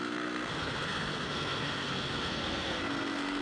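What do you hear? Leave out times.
Motorcycle engine under heavy wind rush on a helmet-mounted microphone.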